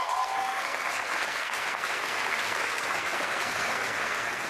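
Audience applauding and cheering in a gymnasium, with a few rising whistles in the first second.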